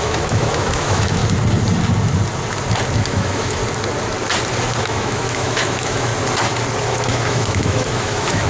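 Large bonfire burning around a wooden ship, a steady rushing noise broken by sharp crackles and pops every second or two.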